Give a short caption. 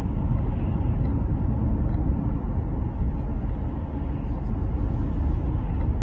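Car engine and tyre noise heard from inside the cabin.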